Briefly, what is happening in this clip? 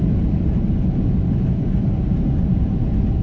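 Cabin sound of a Boeing 777-200ER's GE90 turbofans spooling up to takeoff thrust.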